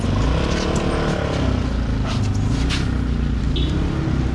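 Motor vehicle engine running close by, a steady low rumble whose pitch rises and falls in the first two seconds, with a few light knocks.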